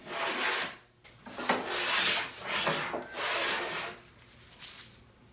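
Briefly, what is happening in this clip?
Stanley 78 rabbet plane cutting a rabbet along the edge of a walnut board, working down to its depth stop.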